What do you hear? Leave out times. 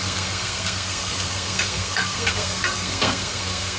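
Burgers frying in butter on a large flat iron griddle, sizzling, while a metal spatula and knife scrape and click against the griddle.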